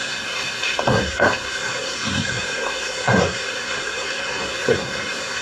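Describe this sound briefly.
Wooden spatula stirring a simmering vegetable and tomato-paste sauce in a granite-coated pan.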